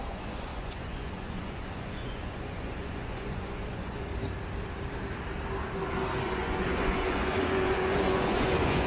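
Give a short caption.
Street traffic with a motor vehicle passing close.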